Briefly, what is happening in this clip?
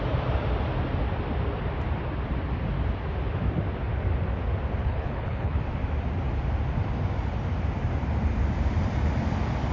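A Boeing 777 airliner's jet engines rumbling steadily as it rolls out on the runway after landing, mixed with wind buffeting the microphone.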